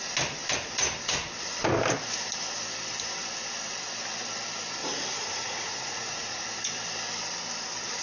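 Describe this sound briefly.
Metal tools striking a rusted needle bearing in a motorcycle's suspension-linkage rocker: a few single knocks.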